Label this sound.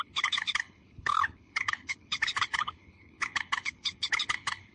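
rail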